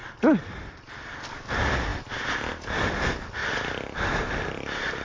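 A 160 cc motorcycle engine running roughly and unevenly under load from about one and a half seconds in. By the rider's account it is too weak to pull.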